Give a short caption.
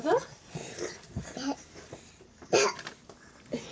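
Speech: short spoken words and a laugh in a small room, with brief vocal noises between them.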